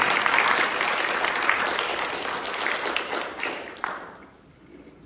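Audience applauding, many hands clapping at once, then thinning out and dying away about three and a half seconds in.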